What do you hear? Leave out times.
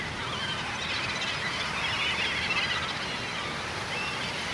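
A large flock of gulls calling over one another, a dense chatter of short cries that swells in places, with surf washing on the shore behind.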